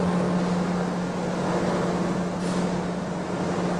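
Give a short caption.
Cylindrical (OD) grinder running: a steady motor hum under the even hiss of the spinning grinding wheel.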